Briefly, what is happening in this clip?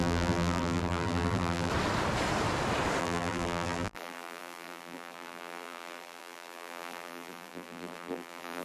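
Surf washing in at the waterline.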